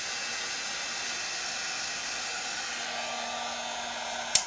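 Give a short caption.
Hand-held hair dryer blowing steadily, drying freshly applied chalk paste on a craft transfer.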